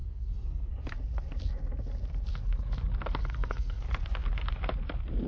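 A low, steady wind-like rumble over a stony landscape, with many sharp clicks and crackles of small stones clattering. The clicks grow denser from about halfway through and are loudest near the end.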